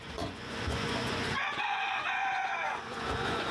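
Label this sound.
rooster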